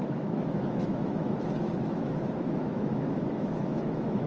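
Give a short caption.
Steady cabin noise of an airliner in cruise flight: an even, low rush that holds unchanged throughout.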